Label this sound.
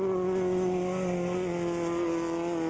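race car engine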